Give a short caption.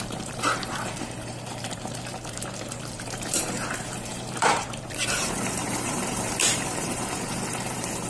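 Chicken and spinach curry simmering in an open pan.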